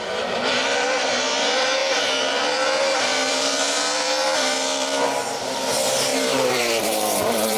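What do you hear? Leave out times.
BMW 320i STW (E36) race car's naturally aspirated 2-litre four-cylinder, breathing through individual throttle bodies, revving hard between corners. The pitch climbs in repeated runs and drops back on the brakes.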